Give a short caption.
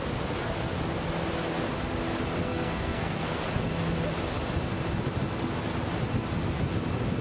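Rough water with waves breaking and surging, and wind buffeting the microphone.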